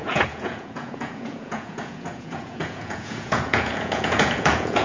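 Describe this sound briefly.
Skateboard wheels rolling over a hardwood floor under a small puppy, a low rumble with scattered clicks and taps from the board and paws.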